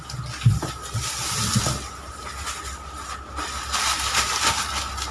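Wheat flour (atta) pouring out of a 10 kg plastic sack into a steel storage drum: a rushing hiss with a few dull knocks, the sharpest under a second in. From about four seconds in the emptied plastic sack rustles as it is shaken out over the drum.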